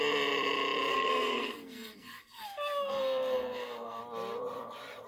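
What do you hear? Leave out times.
Camel calling.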